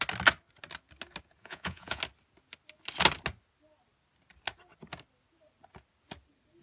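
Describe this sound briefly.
Plastic CD cases clicking and clattering against each other as they are flipped through in a plastic crate: irregular clicks.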